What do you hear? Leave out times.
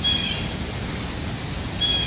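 Outdoor ambience.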